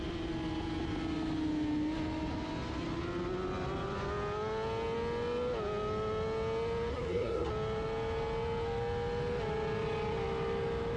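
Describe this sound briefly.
BMW S1000RR inline-four engine heard from the rider's seat at race pace.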